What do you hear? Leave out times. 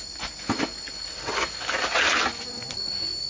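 Insects shrilling in a steady high tone, with intermittent scrapes of a steel trowel spreading cement mortar on a brick wall.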